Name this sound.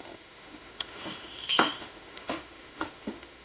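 toddler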